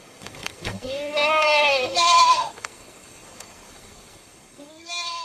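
A goat bleating: a long wavering call about a second in, and a shorter one near the end.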